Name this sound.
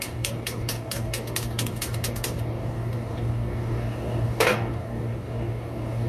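hammering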